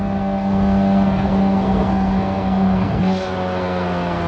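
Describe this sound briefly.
Porsche 718 Spyder RS's naturally aspirated 4.0-litre flat-six running at steady part throttle while the car drives.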